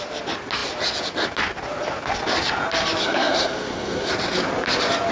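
Chalk writing on a chalkboard: faint scratching strokes, with a few sharp taps as the chalk strikes the board.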